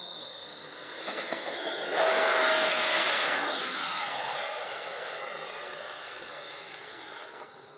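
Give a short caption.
The 80 mm electric ducted fan of an FMS F-16 RC jet whining in flight, its pitch stepping up and down several times with throttle changes.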